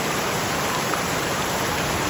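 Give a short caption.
Water pouring over a low stone weir, a steady rushing noise. It changes abruptly between clips.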